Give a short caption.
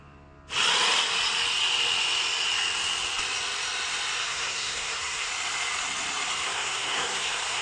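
DeWalt jigsaw sawing through a perforated steel cable tray, a loud steady buzzing cut.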